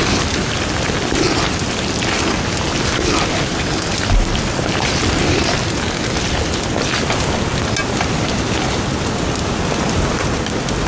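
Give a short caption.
Wood fire crackling with a steady hiss and scattered small pops under a cast-iron Dutch oven of simmering pasta sauce.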